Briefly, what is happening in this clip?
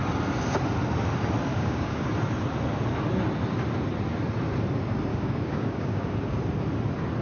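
Steady rushing roar of a gas brazing torch flame heating a copper air-conditioner refrigerant pipe to solder a leak, with strong wind on the microphone.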